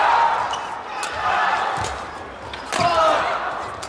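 Badminton rackets striking a shuttlecock in a fast doubles rally: a few sharp cracks, the loudest about three seconds in, over steady arena crowd noise.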